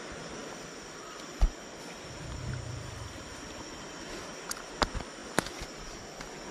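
Steady high-pitched insect drone, with a dull thump about one and a half seconds in and a few sharp clicks near the end as a fish and a mesh keep net are handled.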